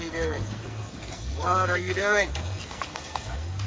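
A pickup truck's engine labouring as it shoves a box trailer through small trees, with branches cracking and snapping from about three seconds in. Over it, a person gives two long, wordless shouts.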